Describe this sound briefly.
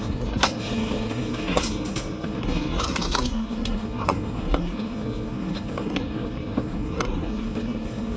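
A person chewing and biting on spicy soy-braised chicken feet, with many scattered sharp clicks and a few short wet, noisy smacks, over a steady low hum.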